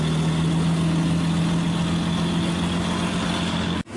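Truck engine idling steadily, with a brief break in the sound about four seconds in.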